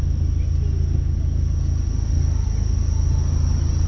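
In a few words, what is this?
fireworks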